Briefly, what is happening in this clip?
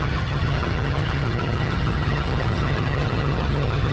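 Case steam traction engine running steadily under load, pulling a gang plow.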